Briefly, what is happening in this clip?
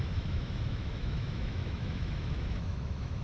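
Severe tropical storm wind buffeting the microphone over the rush of surf, a steady loud noise with heavy low rumble.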